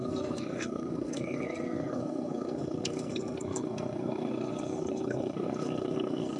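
Small fishing boat's engine running steadily, a low, even drone with a fast pulsing beat, with a few faint clicks over it.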